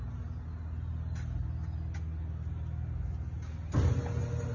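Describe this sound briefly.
A low steady hum.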